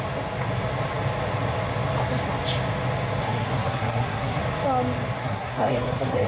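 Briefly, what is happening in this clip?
Pot of rotini at a rolling boil, foam on its surface, over a steady low hum.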